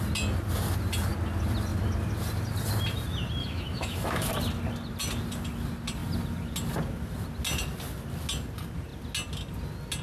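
Scattered metallic clinks and knocks from a heavy post hole digger auger and the chain hoist it hangs from, as the auger is shifted and walked backwards by hand.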